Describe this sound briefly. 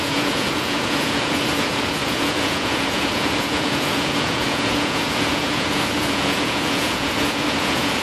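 Steady rushing background noise with a constant low hum running through it.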